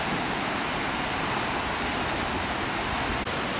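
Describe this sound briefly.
Steady loud rushing of falling water, a waterfall or cascade.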